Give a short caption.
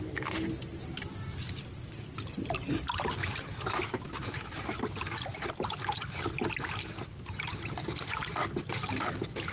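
Small amounts of fermented rice-washing water dripping and trickling from a bottle cap into a plastic bucket of water, in scattered splashes.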